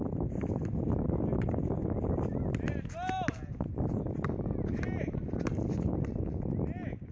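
Basketball bouncing on an asphalt court as it is dribbled, heard as irregular knocks over a steady wind rumble on the microphone, with a few short voice calls from players.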